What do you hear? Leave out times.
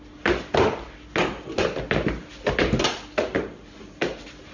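Bunny hops on a wooden floor.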